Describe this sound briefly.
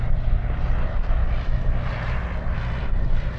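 Single-engine Piper Cub light aircraft running at high power through its takeoff and low climb-out: a steady propeller-and-engine drone.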